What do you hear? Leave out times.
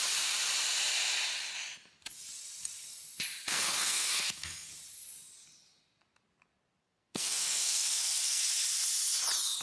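Compressed air hissing out of a safety quick-disconnect air-hose coupler as it is worked on and off its plug.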